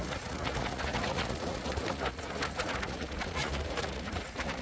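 Inside a moving coach bus: steady low rumble of the engine and road, with frequent small rattles and clicks throughout.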